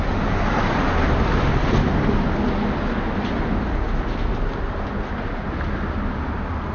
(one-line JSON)
{"title": "Ascolto il tuo cuore, città. I listen to your heart, city. Several chapters **SCROLL DOWN FOR ALL RECORDINGS** - It’s five o’clock on Saturday with bells in the time of COVID19: Soundwalk", "date": "2021-02-13 16:55:00", "description": "\"It’s five o’clock on Saturday with bells in the time of COVID19\": Soundwalk\nChapter CXXXI of Ascolto il tuo cuore, città. I listen to your heart, city\nSaturday, February 13th, 2021. San Salvario district Turin, walking to Corso Vittorio Emanuele II, then Porta Nuova railway station and back.\nMore than three months of new restrictive disposition due to the epidemic of COVID19.\nStart at 4:55 p.m. end at 5:36 p.m. duration of recording 40’53”\nThe entire path is associated with a synchronized GPS track recorded in the (kmz, kml, gpx) files downloadable here:", "latitude": "45.06", "longitude": "7.68", "altitude": "249", "timezone": "Europe/Rome"}